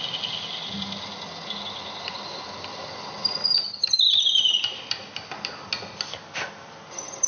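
Wood lathe turning slowly, about 600 RPM, while a 5 mm drill bit in a tailstock Jacob's chuck is pushed by hand into the end of the spinning wood blank. The bit squeals in high, falling glides about three and a half seconds in and again near the end, with a few light clicks between.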